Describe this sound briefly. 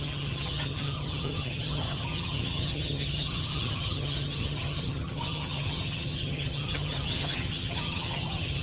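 Outdoor ambience.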